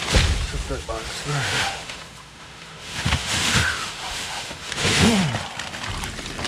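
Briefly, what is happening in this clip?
Plastic bags and bubble wrap crinkling and rustling in bursts as gloved hands dig through a dumpster's trash, with a person's voice now and then.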